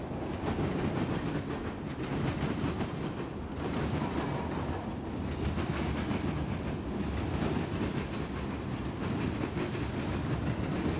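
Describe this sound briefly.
Freight train cars, tank cars and boxcars, rolling past: a steady, loud rumble of steel wheels on the rails, with clicking as the wheels cross the rail joints.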